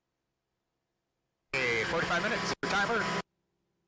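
A short burst of speech, about a second and a half long in two phrases, with dead silence before and after, as on a gated headset or intercom feed.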